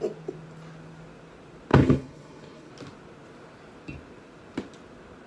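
Mostly quiet while a shot is drunk, broken by one thunk about two seconds in, a couple of faint clicks later, and a brief hissing noise near the end.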